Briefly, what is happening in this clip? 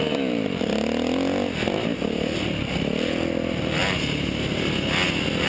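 Off-road dirt bike engine under hard riding, its pitch rising and falling constantly as the throttle is worked over rough ground, with rattling and clatter from the bike.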